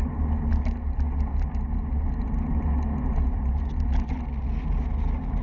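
Heavy wind buffeting on a bike-mounted camera's microphone with steady road rumble while riding along, and scattered light clicks and rattles.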